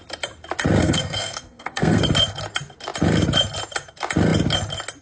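Falcon 73cc two-stroke chainsaw's recoil starter pulled four times, about once a second, the engine turning over without catching: the saw has a starting problem.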